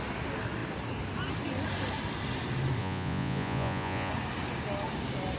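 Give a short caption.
City street traffic: car engines and tyres running past, with people talking indistinctly in the background.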